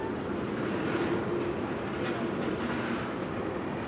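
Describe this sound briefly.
Freight train of ethanol tank cars rolling past at close range: a steady rumble of steel wheels on rail with recurring clickety-clack.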